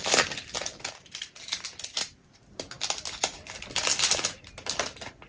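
Foil wrapper of a Pokémon TCG Fusion Strike booster pack crinkling and crackling as it is opened and the cards are drawn out, in short bursts with a brief pause about halfway.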